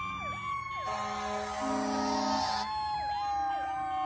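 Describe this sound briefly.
Several emergency-vehicle sirens sounding at once.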